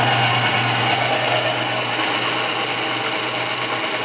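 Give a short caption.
Plastic strand pelletizer running steadily, its electric motor humming as the cutter chops extruded plastic strands into pellets.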